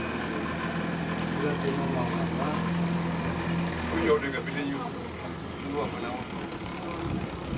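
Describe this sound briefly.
Indistinct voices of people talking in the background.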